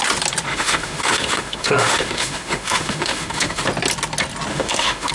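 A 5-tonne hydraulic bottle jack pumped by its long handle to lift a wooden shed: a string of irregular clicks, knocks and creaks from the jack and the loaded shed frame, which gives a crunch as it rises.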